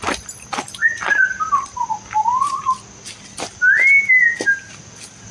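A person whistling two slow phrases: the first glides down in pitch and wavers back up, the second rises and falls. Footsteps crunch on gravel as he walks.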